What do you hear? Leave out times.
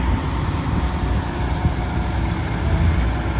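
Diesel engine of a heavy-haul semi tractor running at a low, steady rumble as it slowly pulls a steel bridge beam on a multi-axle trailer.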